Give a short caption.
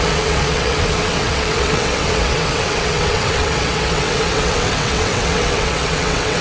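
Lampworking bench torch burning with a steady rushing hiss while silver is fumed onto a borosilicate glass blank held in the flame.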